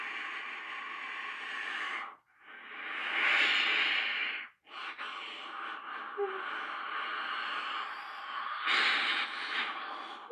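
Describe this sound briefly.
A person's stifled, wheezing laughter behind a hand held over the mouth: breathy hissing exhalations.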